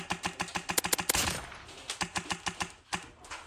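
HPA-powered Wolverine MTW airsoft rifle firing two strings of rapid shots, about eight a second, each shot a sharp snap with a low thump, with a short break between the strings.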